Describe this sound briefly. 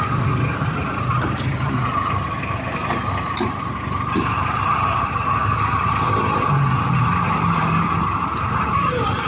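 Bucket truck's engine running steadily.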